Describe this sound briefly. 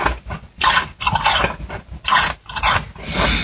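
Ice being bitten and chewed: close, irregular crunching in quick runs of short crunches with brief pauses between mouthfuls.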